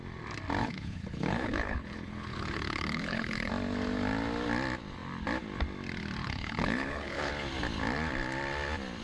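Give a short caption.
Small 50cc youth race ATV engine, heard close from an onboard camera, revving up and falling off over and over as the throttle is worked through the track's turns and rises. Frequent knocks and rattles from the quad bouncing over rough dirt run through it.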